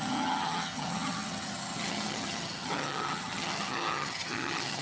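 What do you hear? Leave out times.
Dirt bike engine revving up and down over and over, its pitch rising and falling as the throttle is worked.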